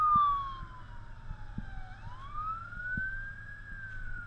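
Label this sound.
siren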